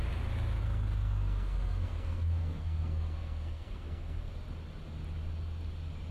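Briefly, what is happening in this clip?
Road traffic.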